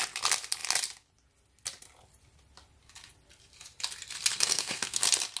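Thin clear plastic bag crinkling and rustling as hands handle it: a burst of crinkling, a short pause, then scattered crackles building into steady crinkling for the last few seconds.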